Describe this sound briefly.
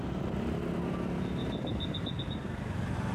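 Motorbike ride with wind rushing over the microphone and the engine running.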